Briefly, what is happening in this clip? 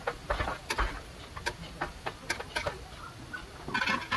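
Hand cooking noises: chopsticks tapping and scraping in a metal pot and small spice jars being picked up and set down, as a scatter of light clicks, knocks and brief scrapes.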